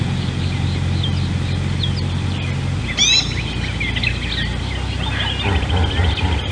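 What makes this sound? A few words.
birds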